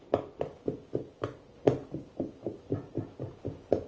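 Metal fork pricking shortcrust dough in a springform pan: a quick, even series of soft taps, about three to four a second.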